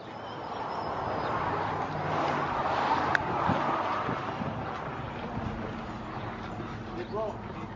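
A motor vehicle going past, its tyre and engine noise swelling to a peak about three seconds in and then slowly fading, over a steady low hum.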